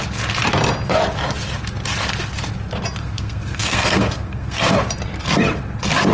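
Fresh spinach being picked over and cleaned by hand: leaves rustling and handled, in about half a dozen separate swishes.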